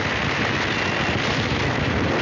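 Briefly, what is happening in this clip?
A motorboat's engine running steadily, with wind blowing over the microphone.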